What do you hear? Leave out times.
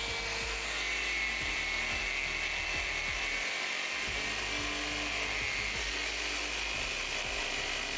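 Corded electric drill spinning a small cutting disc that grinds through a dry coconut shell: a steady motor whine over a gritty cutting sound, the pitch shifting a little as the disc bites.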